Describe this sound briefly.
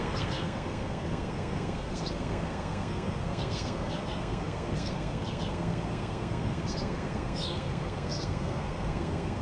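Steady low hum and hiss of a hotel ventilation system, with birds chirping over it.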